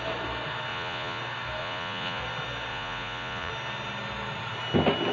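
Electric air pump running steadily with a constant hum and a thin high whine, blowing air into an air bed through its valve as the mattress inflates. Two brief louder knocks near the end.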